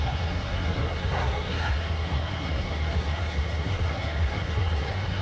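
Trial truck's diesel engine running with a steady low rumble as the truck crawls slowly up a steep dirt mound.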